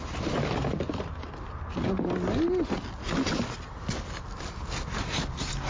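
Cardboard boxes and plastic packaging rustling, crackling and scraping as gloved hands rummage through a dumpster full of rubbish, with a brief murmur from a person about halfway through.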